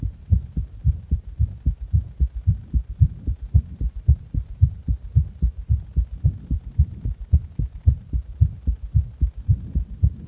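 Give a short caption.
A human heart beating, recorded close up.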